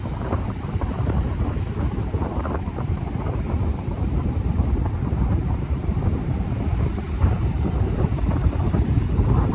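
Wind buffeting the microphone with a steady low rumble, over the continuous wash of ocean surf breaking on a sandy beach.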